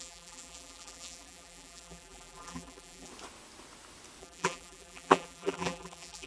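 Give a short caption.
A key dragged and jabbed along the packing tape of a cardboard box to slit it open.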